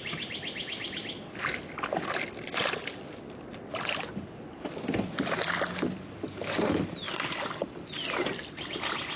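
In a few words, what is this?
kayak paddling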